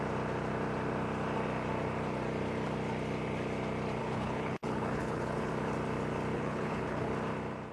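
A steady motor hum made of many even, unchanging tones, broken by two brief dropouts and fading out near the end.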